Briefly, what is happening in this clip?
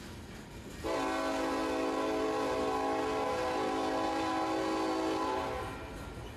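Coal hopper cars rolling past, with a steady rumble of wheels on the rails, while a locomotive air horn sounds separate blasts over it.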